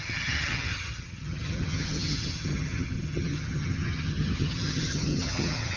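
Wind buffeting the microphone during a ski descent: a steady low rumble, with the hiss of skis scraping across snow swelling and fading every second or two as the turns go.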